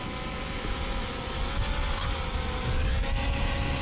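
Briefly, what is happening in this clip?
Quadcopter drone flying close by.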